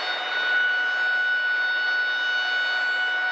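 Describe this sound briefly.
Shipyard's motor-driven siren sounding for a ship launch.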